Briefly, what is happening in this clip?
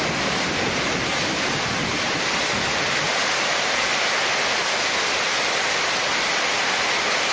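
Heavy rain falling steadily on a ribbed metal roof and pouring off its edge, a dense, even hiss.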